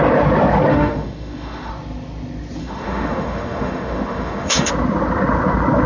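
Steady low rush of a lit Carlisle CC glass torch, louder for the first second and then settling lower, with a sharp double click about three quarters of the way through.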